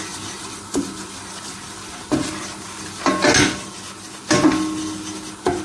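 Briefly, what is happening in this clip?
Wooden spoon stirring and scraping a stainless steel pot as flour cooks in melted butter into a roux for béchamel, with a faint sizzle underneath.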